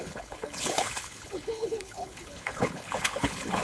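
Dog swimming through icy creek water after a stick: faint, irregular splashing and small crackles of water and thin ice.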